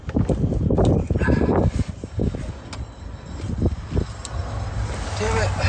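Scattered clicks and knocks of hands working the plastic connectors of the gateway computer behind the cargo-area trim panel, over a steady low wind rumble on the microphone.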